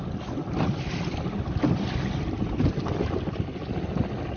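Wind buffeting the microphone and water splashing against the hull of a small skiff under way, with a few sharp slaps about a second apart.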